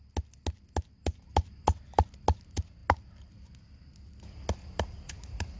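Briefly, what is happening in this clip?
Pestle pounding chili, garlic and salt in a mortar.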